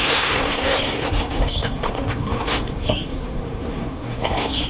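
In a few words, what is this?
plastic film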